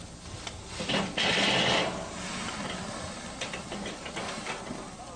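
Metal tongs clicking against the grill grate as racks of lamb are turned over on a charcoal grill, with a brief hiss of sizzling about a second in. After that a faint low hiss with a few light clicks.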